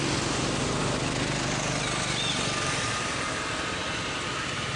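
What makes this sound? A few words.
engine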